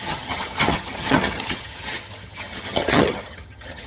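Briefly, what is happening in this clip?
Plastic air-pillow packing being crushed and popped by a Great Dane's teeth and paws: several sharp pops spread through, with crinkling plastic between them.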